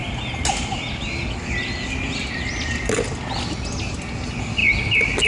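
Songbirds chirping: a run of short arching chirps, then a quick series of bright repeated notes near the end. A few sharp clicks sound over them.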